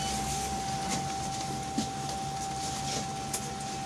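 Cabin of a MAZ-215 city bus standing at a stop: the engine idles as a steady low hum, with a constant thin high tone over it and a few light clicks.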